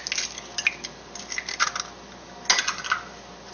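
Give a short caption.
Eggs being cracked on a glass bowl.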